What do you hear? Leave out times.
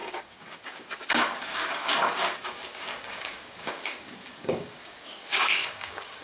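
Knife cutting through the crisp baked puff-pastry crust of a stuffed pizza, crackling and crunching in bursts, with clinks of the knife and a slotted spatula against the metal baking tray.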